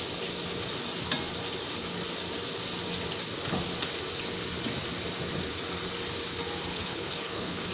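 Thin sweet potato slices frying in hot oil in a skillet: a steady sizzle with a few faint clicks scattered through it.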